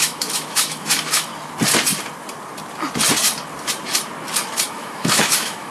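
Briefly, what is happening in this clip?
A person jumping on a garden trampoline: irregular thumps of landings on the mat with light clicks and rattles between them.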